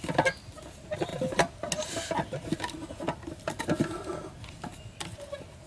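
Irregular small taps, clicks and rustles of hands handling a tin-can trap and pulling its string and plastic strip.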